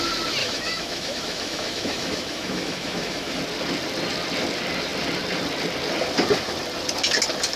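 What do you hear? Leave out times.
Land Rover Series II driving over a rough track.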